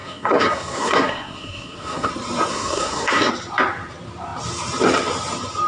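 Plastic toy school building being turned and shifted by hand on a glass tabletop: about half a dozen knocks and scrapes, the loudest about half a second and a second and a quarter in, over a faint steady tone.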